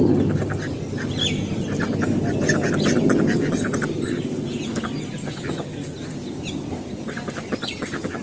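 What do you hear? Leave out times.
Domestic fowl, a chicken and ducks, clucking and calling low, with many short high chirps scattered through.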